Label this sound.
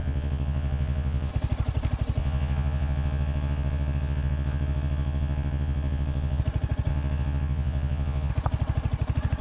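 motorcycle engine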